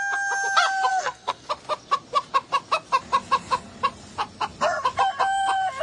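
Rooster crowing twice, each crow a long held call, with a fast run of short clucks, about five a second, between the crows.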